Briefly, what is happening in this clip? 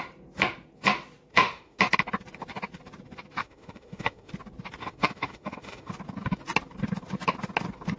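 Knife chopping garlic on a plastic cutting board.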